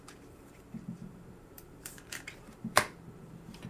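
2018 Panini Prizm football cards being handled and flipped through: soft slides and small clicks of the glossy cards against each other, with one sharper snap about three seconds in.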